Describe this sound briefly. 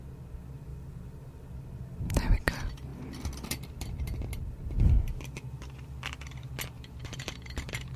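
Fingers handling, scratching and tapping a cardboard earring card with dangling rhinestone heart earrings close to a microphone: irregular bursts of rustling with sharp clicks and faint clinks, several times over.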